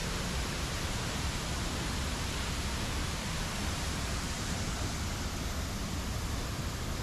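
Large, powerful waterfall heard close up: a loud, steady rush of falling water.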